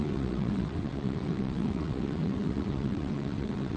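Steady low background hum with a faint hiss, unchanging throughout, with no distinct sounds on top.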